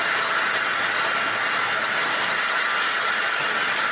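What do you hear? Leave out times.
Traub automatic lathe running steadily while it turns small metal pins, with coolant pouring over the work: an even, constant machine noise.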